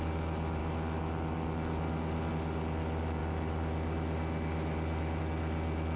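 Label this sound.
aircraft engine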